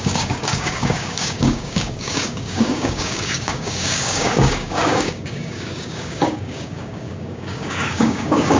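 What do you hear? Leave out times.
Handling of a cardboard case and the sealed card boxes inside it: scattered knocks and taps as boxes are lifted out and stacked, with brief rustling of cardboard and wrap.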